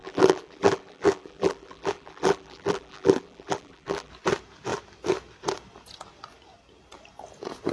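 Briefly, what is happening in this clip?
Hard ice coated in matcha powder being chewed close to the microphone.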